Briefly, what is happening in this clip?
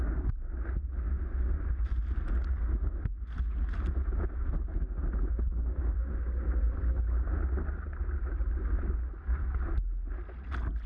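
Muffled rush of water and wind buffeting a surfboard-mounted GoPro in its waterproof housing, with a heavy low rumble and scattered sharp knocks and splashes.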